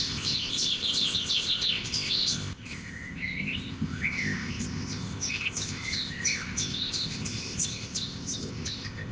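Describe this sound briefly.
Birds chirping and trilling in rapid high runs over a steady low hum.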